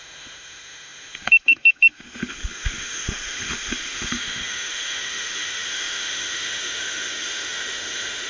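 Four quick sharp blips about one and a half seconds in, then a single-engine jump plane's engine running steadily from about two and a half seconds in: a high whine over an even rush.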